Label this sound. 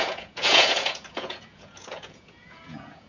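metal hardware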